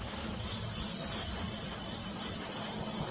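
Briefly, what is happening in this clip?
Steady, high-pitched chorus of insects, with a few brief louder rustling noises mixed in.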